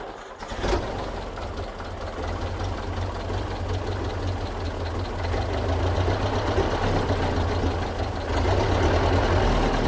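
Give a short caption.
Ford Model A four-cylinder engine of a homemade tractor starting up suddenly.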